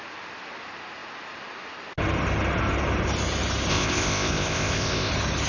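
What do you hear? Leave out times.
Field sound cut between shots.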